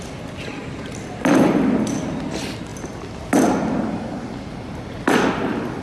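Sharp knocks from a two-cadet rifle drill routine on a hardwood gym floor, the rifles and boots striking, each knock ringing on in the gym's echo. There are five of them: two about two seconds apart, then three close together near the end.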